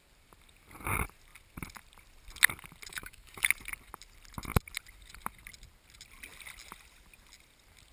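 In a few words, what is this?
water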